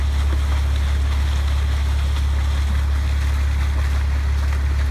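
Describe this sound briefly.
Fish-stocking tanker truck running steadily as it pumps water and fish through its discharge pipe into a pond.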